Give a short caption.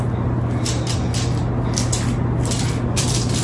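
Hands pressing and patting raw ground turkey flat on aluminum foil: a run of short, irregular wet squishes and foil crackles.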